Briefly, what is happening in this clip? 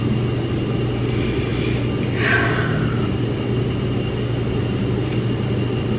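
Steady low mechanical hum with a faint thin high whine over it, in a small, echoey room.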